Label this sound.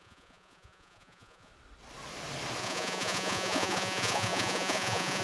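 water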